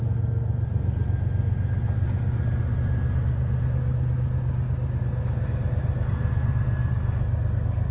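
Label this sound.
train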